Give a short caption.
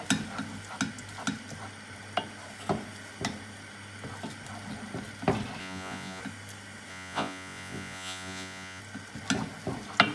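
Wooden spoon stirring melting cheddar cheese in a stainless steel saucepan, with irregular taps and scrapes of the spoon against the pan over a soft sizzle from the hot mixture.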